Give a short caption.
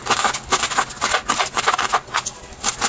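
Kitchen knife chopping fresh fenugreek leaves on a plastic cutting board.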